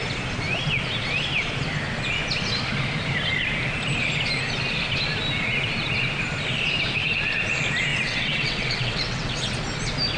Dawn chorus at Trsteník valley in National Park Muránska Planina.